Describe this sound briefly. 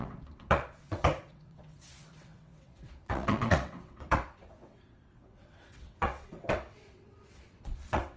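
A small ball knocking and bouncing against the floor, the door and the door-mounted mini basketball hoop, a string of irregular sharp thumps.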